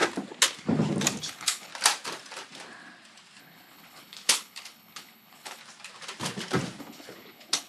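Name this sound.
knocks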